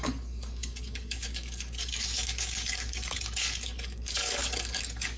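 A trading card pack wrapper being torn open and crinkled by hand: a run of ripping and rustling, loudest in a couple of bursts near the end.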